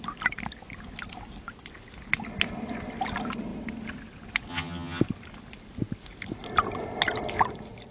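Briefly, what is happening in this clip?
Water movement picked up by a submerged camera.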